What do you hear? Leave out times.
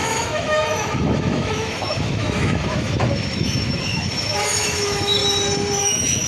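Railway coaches moving slowly alongside a station platform, their steel wheels squealing against the rails in several high tones that come and go over a running rumble.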